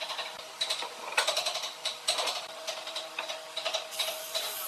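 Irregular light clicks and taps of a thin wooden stick against a plastic glue cup and the board edges as wood glue is spread, over a faint steady hum.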